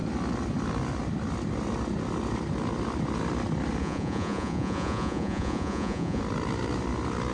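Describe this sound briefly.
Dirt bike engines riding on pavement.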